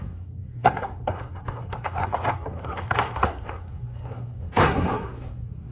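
Clear plastic packaging tray being handled and pulled apart: a run of short crackles and clicks, then a louder rustling burst about five seconds in.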